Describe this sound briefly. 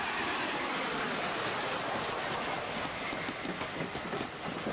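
A train passing close by. It grows louder, its sound drops in pitch as it goes past.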